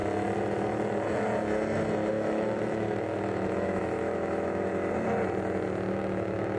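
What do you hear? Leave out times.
Two-wheel-drive pickup trucks chained together in a tug of war, their engines held at full throttle under heavy load as the rear tyres spin in the dirt. The engine note holds steady.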